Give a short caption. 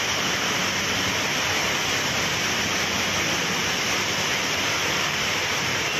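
Heavy rain pouring steadily onto a street, mixed with the hiss of passing traffic on the wet road.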